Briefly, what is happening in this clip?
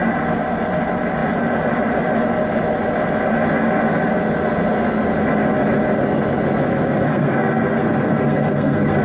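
MX-210V mini lathe running steadily, its chuck spinning.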